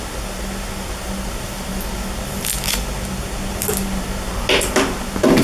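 Light clicks and rustles of a USB cable and box contents being handled, a few scattered ones, then a louder cluster near the end, over a faint steady low hum.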